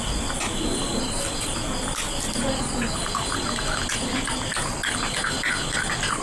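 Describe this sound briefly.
Eating sounds of chewing chicken curry and rice by hand.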